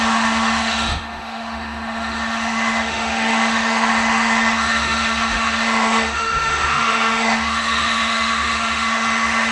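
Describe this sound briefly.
Electric heat gun running steadily: a fan-motor hum with a rush of blown air as it is aimed at the e-bike's wiring.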